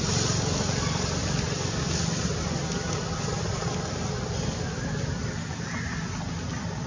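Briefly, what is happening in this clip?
Steady outdoor background noise: a low rumble with a hiss over it, without a break or a distinct event.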